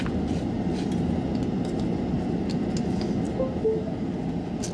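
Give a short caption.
A steady low rumble, with scattered light clicks and taps of a small screwdriver and plastic parts as a Logitech G502 Hero mouse's shell is screwed back together.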